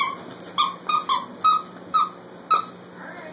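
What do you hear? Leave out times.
A dog's squeaky plush toy squeaking as the dog chomps and shakes it: about seven short, high squeaks in quick succession.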